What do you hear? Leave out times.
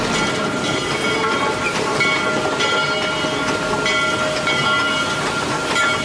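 Steam locomotive running slowly along the track, heard from its cab: a steady hiss of steam and rattle of the moving engine, with a steady high tone and a recurring high metallic ringing over it.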